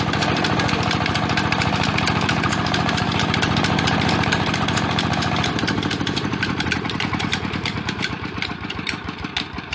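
Stationary diesel engine of a belt-driven tubewell water pump running steadily, then shut off about five and a half seconds in; its firing beats slow, become irregular and fade as it coasts down.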